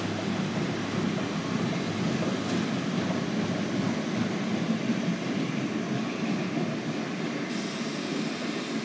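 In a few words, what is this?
subway train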